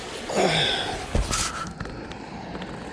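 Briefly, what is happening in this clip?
Steady surf and wind noise on the microphone.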